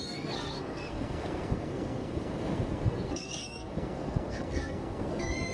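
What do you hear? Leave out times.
Ocean surf washing up a sandy beach, a steady rushing wash of breaking waves. Several short high-pitched squeals come through it at intervals.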